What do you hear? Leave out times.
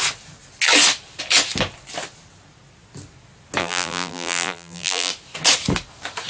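Paper masking tape pulled off the roll in short strips, torn and rubbed flat onto a foam seat cushion.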